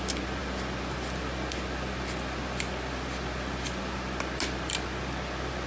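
Plastic screw cap being twisted off a quart bottle of motor oil: a few small scattered clicks, then a sharper cluster of clicks about four seconds in as the cap comes loose. A steady low hum runs underneath.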